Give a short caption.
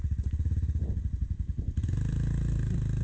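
Motorcycle engine idling with a lumpy, pulsing beat.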